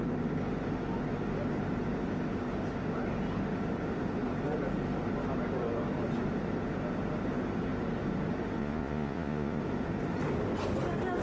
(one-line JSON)
{"description": "Barcelona, Metrofahrt von Liceu nach Sants Estacio, 21.10.2009", "latitude": "41.38", "longitude": "2.17", "altitude": "17", "timezone": "Europe/Berlin"}